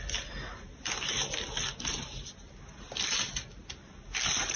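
Small craft bits (metal paper clips, ribbon, a tassel) being picked up and moved off a sheet of card on a paper bag, making faint rustles and light clicks. They come in several short bursts and are loudest near the end.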